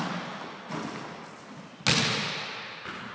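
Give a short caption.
A basketball bouncing and being dribbled on a hardwood gym floor, with irregularly spaced thuds.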